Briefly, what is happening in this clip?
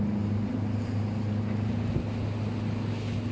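Outboard motor of a Berkut M-DC motorboat, a Mercury 60 EFI four-stroke, running with a steady hum under wind and water noise.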